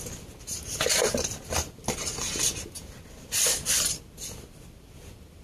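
Sheets of paper being handled, rustling in a few irregular bursts, the loudest about three and a half seconds in.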